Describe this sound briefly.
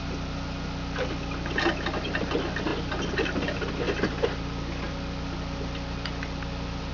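A car engine idling steadily as a low hum, with scattered light clicks and ticks over it.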